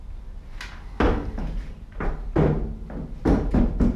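About five sharp knocks and thumps inside a box truck's empty cargo box, from wooden floor framing strips being handled on the floor and from footsteps. The hits are spaced unevenly, with the last three coming quickly together.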